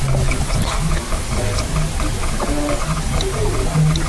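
Scattered small clicks and scrapes of a metal screwdriver tip working against an African snail's shell, pushing out its blue blood, over a low uneven hum.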